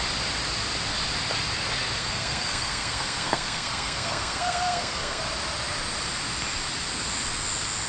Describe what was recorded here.
Early morning, sound of water streams, Dogs barking, Insect sounds